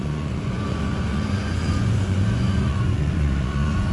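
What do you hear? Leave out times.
Mega truck engine running and revving.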